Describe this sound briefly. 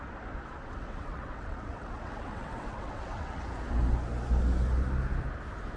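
City street traffic: a steady hum of vehicles.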